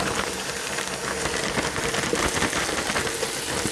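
Kitchen faucet running into a stainless steel bowl of water, a steady splashing, while a bagful of wild sweet pea shoots is dumped in and pushed under by hand.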